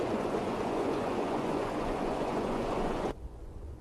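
Small rocky mountain creek running, a steady rush of water. It stops abruptly a little over three seconds in, leaving much quieter outdoor ambience.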